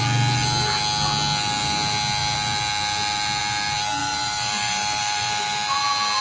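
Electric tattoo machine buzzing steadily as the needle works on skin.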